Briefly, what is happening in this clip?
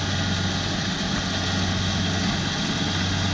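Kubota DC70 rice combine harvester working in the paddy.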